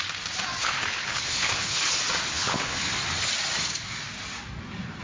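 Fireworks on a torito, a bull-shaped pyrotechnic frame, burning with a dense hissing and crackling as it sprays sparks. The crackle eases off about four seconds in, leaving a softer hiss.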